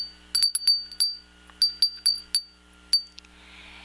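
Japanese glass wind chime (furin), its clapper striking the bell in quick irregular clusters, each strike a brief, bright, high ring. The strikes stop a little after three seconds in.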